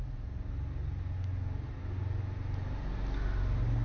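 A steady low rumble with a few faint ticks.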